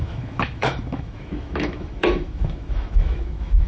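A few sharp, scattered clicks and light taps over low rumbling handling noise from a handheld camera being carried along, the rumble heavier near the end.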